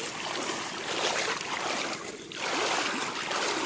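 Footsteps wading through shallow seawater, the water sloshing and splashing around the legs with each step, with a brief lull a little over two seconds in.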